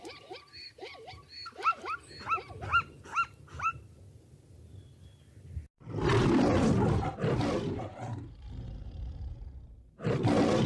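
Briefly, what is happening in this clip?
Zebras giving a quick run of about ten short, yelping calls, each bending in pitch.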